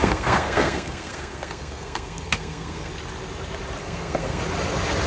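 An off-road vehicle's engine running steadily under a rushing noise of wind or tyres, with two sharp clicks about halfway through.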